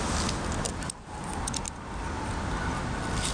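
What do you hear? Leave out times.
Steady outdoor background noise with a low, uneven rumble and a few light clicks.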